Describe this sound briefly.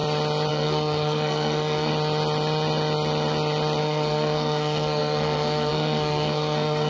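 Aircraft engine running steadily, a constant droning hum with several fixed tones, heard from on board.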